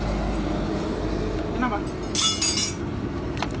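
Steady low rumble of passing road traffic, with a short burst of sharp clinking lasting about half a second, a little over two seconds in.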